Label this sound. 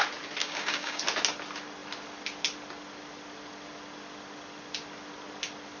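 bicycle lamp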